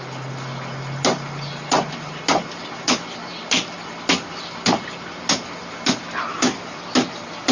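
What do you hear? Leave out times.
Thick butcher knife chopping down through the hard-scaled back of a small alligator gar and into the wooden board beneath.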